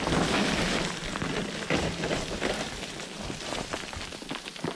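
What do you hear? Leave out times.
Specialized Levo electric mountain bike rolling down loose rock and gravel: tyres crunching over stones, with many sharp clicks and knocks as the bike rattles over them.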